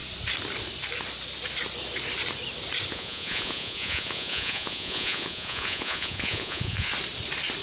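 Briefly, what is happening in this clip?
Footsteps of several people in sandals walking on a dirt trail, a steady walking rhythm of short scuffs over a faint constant high hiss, with a few soft low thumps.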